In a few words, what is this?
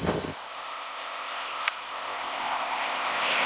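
passenger train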